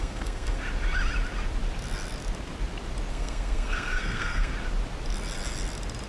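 Spinning reel's drag buzzing in short bursts as a hooked false albacore pulls line off against it.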